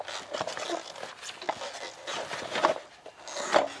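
Homemade halftrack model's rubber-band track with steel tooth links and its road wheels clanking and knocking irregularly as the model is pushed over a block, with one louder knock about three and a half seconds in.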